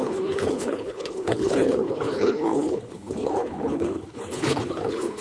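African lions fighting over a kill, with continuous loud snarls and roars: aggression between lions at a kill.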